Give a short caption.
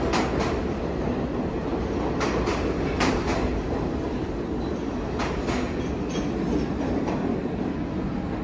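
New York City subway train running along the track with a steady rumble and its wheels clacking irregularly over rail joints.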